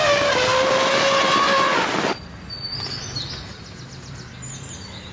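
An Asian elephant trumpets loudly in one long, steady blaring call of about two seconds that cuts off abruptly. After it comes quieter forest ambience with small birds chirping in high, repeated notes.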